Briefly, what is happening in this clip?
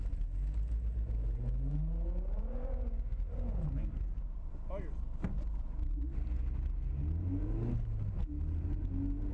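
2010 Mazda Miata's 2.0-litre four-cylinder engine heard from inside the cabin on an autocross run.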